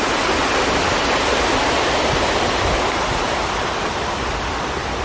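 Wind outdoors: a steady rushing hiss with an uneven low buffeting of wind on the microphone.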